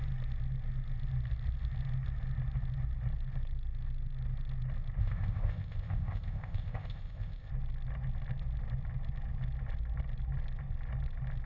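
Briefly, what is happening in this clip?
BD-4 light aircraft's piston engine and propeller running, with wind rushing over the wing-mounted camera as the plane rolls out and taxis.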